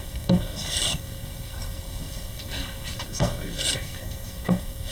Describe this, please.
Sound effects > Objects / House appliances
Scraping on the inside of a jar